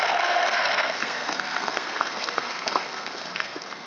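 Audience applauding, loudest at first and thinning out into scattered individual claps toward the end.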